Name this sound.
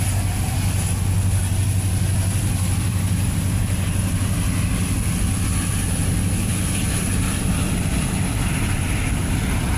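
freight train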